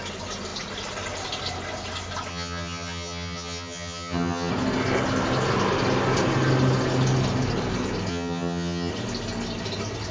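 Water trickling and splashing through the PVC channels of a hydroponic growing system, over a steady low hum. It gets louder all at once about four seconds in.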